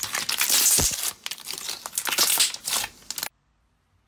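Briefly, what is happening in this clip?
Hands squishing and kneading foamy slime full of foam beads: a dense crackling and popping of air pockets with sharp clicks.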